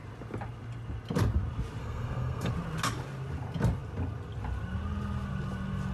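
Motorboat engine running steadily, its note stepping up about four and a half seconds in as the throttle opens. Several sharp knocks stand out above it.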